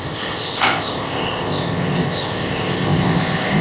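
Small motor scooter riding past close by on a wet lane, its engine humming low and growing louder, over a steady hiss of rain. A single sharp knock about a second in.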